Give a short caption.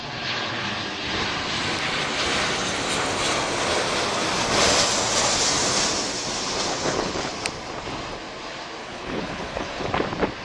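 Jet airliners passing low overhead on landing approach, one after the other. First a Korean Air Boeing 777 with its gear down: a rushing jet noise with an engine whine that falls in pitch as it goes over.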